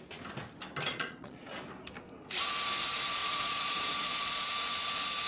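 A few faint clicks and knocks, then about two-thirds of the way in a Ryobi drill suddenly starts and runs at a steady speed with a steady whine. It is driving a wire brush against the rim of a ceiling fan converted into a permanent magnet alternator, spinning it at about 100 RPM for a bench test.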